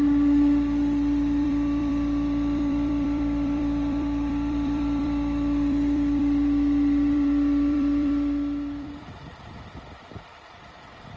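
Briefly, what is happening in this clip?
Hydraulic packer of a Pac-Mac rear-load garbage truck body cycling, with a steady hydraulic whine over the Isuzu 4HK1TC diesel's low running note.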